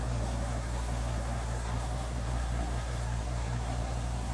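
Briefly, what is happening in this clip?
Heavy diesel engine of a lorry-mounted borewell compressor rig running at a steady, loud, even speed, driving the air compressor that blows out a borewell.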